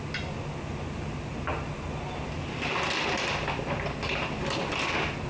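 Crackly rustling and light clicks from handling and eating tacos, a dense run of them for about two seconds starting around three seconds in, over a faint steady hum.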